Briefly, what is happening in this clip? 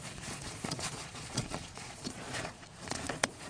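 Irregular clicks, taps and rustling of hands working in a truck's footwell under the dash, tucking the carpet back into place.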